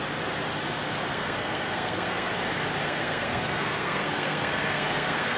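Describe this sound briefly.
Diesel semi-trucks idling: a steady mechanical drone with a low even hum and no change in pace.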